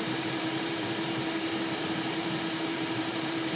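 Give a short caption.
Steady cockpit noise of a Cessna Citation Excel business jet as it taxis: an even drone of engines and air-conditioning with one constant tone running through it.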